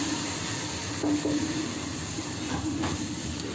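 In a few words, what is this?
coffee maker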